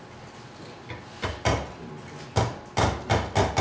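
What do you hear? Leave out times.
Soft-faced plastic mallet striking a dented brass lamp shell on a Bondo mold, driving the crease back out toward the original surface.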